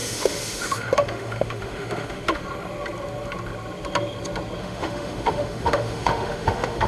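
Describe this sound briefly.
1/8-scale live-steam locomotive.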